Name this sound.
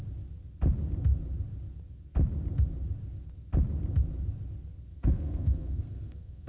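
thumping pulse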